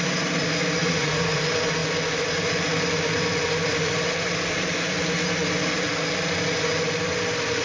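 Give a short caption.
X8 coaxial octocopter's electric motors and propellers running steadily in flight, heard from on board. It is a dense, even whine of several held tones over propeller hiss, with no change in pitch.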